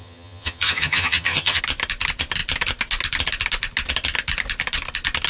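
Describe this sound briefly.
Mechanical keyboard typing: a Monsgeek M3 TKL with stock Akko V3 Cream Yellow linear switches and Drop MT3 Cyber keycaps. A few separate key strikes come first.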